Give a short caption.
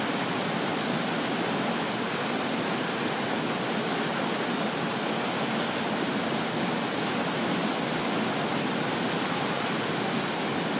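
Floodwater rushing steadily down a swollen creek, a constant unbroken wash of whitewater.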